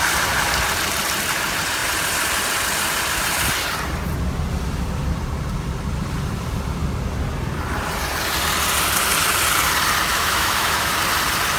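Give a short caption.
A car running.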